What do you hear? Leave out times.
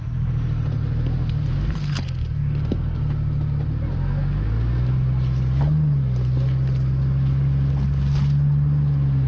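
A 4x4's engine running steadily at low revs, its pitch rising and falling slightly a couple of times, with a few brief clicks.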